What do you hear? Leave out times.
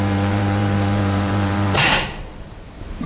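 Electric kiln switching on with a sharp click.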